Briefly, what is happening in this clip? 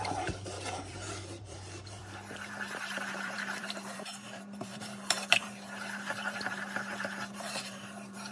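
A wooden spoon stirs and scrapes around a nonstick saucepan as cold milk is worked into a butter-and-flour roux for béchamel, mixed to keep lumps from forming. It is a continuous rubbing scrape.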